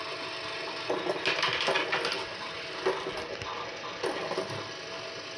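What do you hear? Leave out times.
JML Pop n Play motorised cat toy running: its small motor and gears whir steadily as they spin the feather wand round inside the plastic dome. Irregular plastic clicks and taps come through it.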